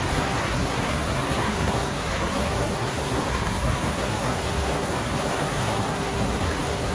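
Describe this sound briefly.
Waterfall on the McKenzie River pouring steadily, a loud, even rush of falling water.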